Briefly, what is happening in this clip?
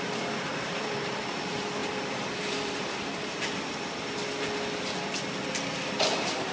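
A steady engine hum mixed with road traffic noise.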